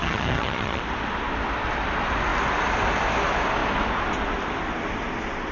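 Jet noise from an Airbus A380-841's Rolls-Royce Trent 970 turbofans as the airliner touches down and rolls out on the runway: a steady broad rush that swells a little in the middle, with a brief low thump about half a second in.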